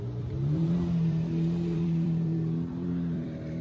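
Lamborghini Murciélago's V12 engine pulling away at low revs. The note rises about a second in, then holds steady.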